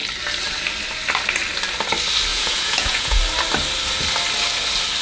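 Chicken pieces sizzling steadily in hot oil in a Dutch oven as they are browned, with a few light knocks as pieces are laid in the pot.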